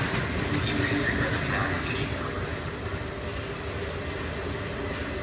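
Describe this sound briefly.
Regional passenger train running along the platform, a continuous sound of wheels and running gear with a faint steady hum, gradually getting quieter.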